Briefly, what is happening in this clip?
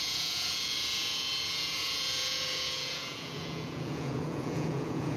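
Steady din of PVC pipe extrusion machinery running.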